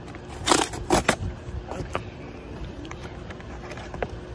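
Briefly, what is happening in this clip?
A cardboard Priority Mail box being torn open by hand.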